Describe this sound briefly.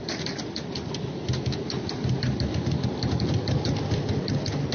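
Steel wheels of a 1½-inch-scale ride-on railroad train's cars rumbling along and clicking rapidly over the rail joints as the train rolls past.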